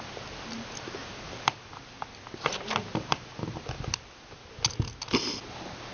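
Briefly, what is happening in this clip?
Light clicks, taps and rustles of plastic toy figures being handled and moved by hand, over a steady low hiss.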